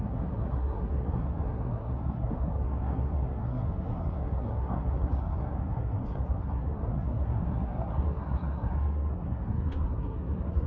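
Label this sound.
car engine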